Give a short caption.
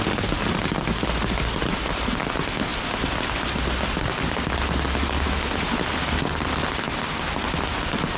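Steady heavy rain, with a dense spatter of sharp drop strikes close by.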